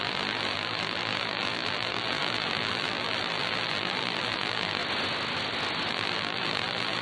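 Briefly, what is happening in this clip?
Shortwave receiver static: a steady, even hiss of band noise with no signal, because the 15330 kHz broadcast carrier has gone off the air after the station's sign-off.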